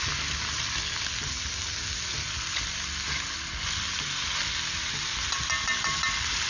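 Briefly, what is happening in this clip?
Chicken thighs sizzling steadily in oil in a cast iron skillet as metal tongs turn them over.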